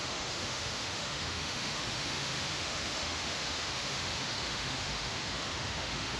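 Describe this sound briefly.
Heavy rain falling steadily, a dense, even hiss.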